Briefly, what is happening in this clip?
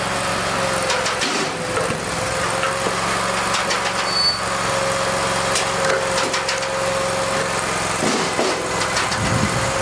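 Engine-driven hydraulic vertical log splitter running steadily, its hum dipping briefly in pitch a few times, with scattered knocks and cracks as logs are split and handled.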